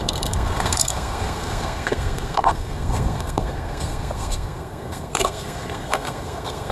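Metal utensils clinking against metal cookware: several sharp separate clinks, a second or more apart, with a double clink about two and a half seconds in, over a steady low hiss.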